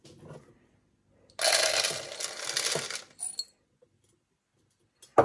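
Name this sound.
dog kibble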